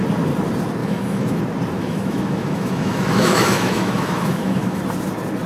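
Steady road and engine noise inside a moving car's cabin, with one brief louder whoosh a little past halfway.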